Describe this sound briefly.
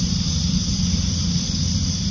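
Night insects, crickets or katydids, chorusing steadily in high, even trilling tones, over a constant low rumble.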